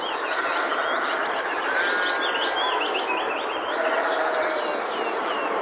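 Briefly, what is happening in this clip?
A chorus of many birds chirping and trilling at once, dense and continuous, over a steady background hiss.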